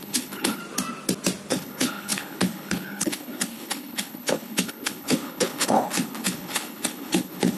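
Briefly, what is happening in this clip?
A pestle pounding dry grated coconut and dried red chillies in a stone mortar.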